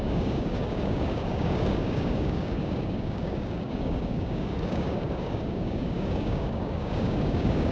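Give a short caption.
Wind rushing over the microphone of a camera riding on a fixed-wing RC drone in flight: a loud, steady rush of noise with no clear engine tone.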